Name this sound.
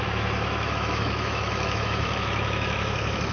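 tractor engine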